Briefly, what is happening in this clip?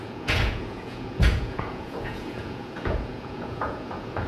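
Emerson Heat Fan Universal Series 'Blenderfan' ceiling fan running with its blades a little wobbly and not perfectly balanced. A series of irregular clicks and knocks comes through.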